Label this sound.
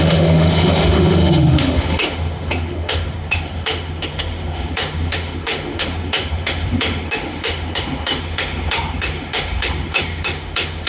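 engine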